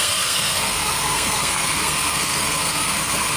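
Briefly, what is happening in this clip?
Sawmill band saw running with a steady mechanical whir and hiss.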